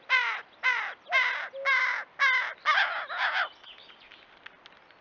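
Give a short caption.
A corvid calling close to the microphone.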